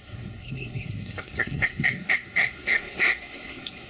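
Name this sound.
duck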